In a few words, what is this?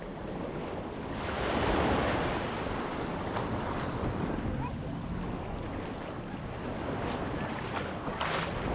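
sea waves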